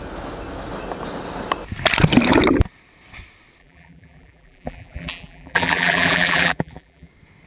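Short spurts of running water: a brief loud rush about two seconds in and a second rush of about a second near six seconds, as from a shower and a tap into a sink. Before them is a steady whir.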